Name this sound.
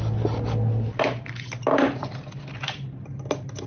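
nail gun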